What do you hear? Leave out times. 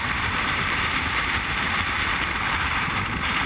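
Loud, steady rush of freefall wind buffeting the camera microphone, unbroken throughout.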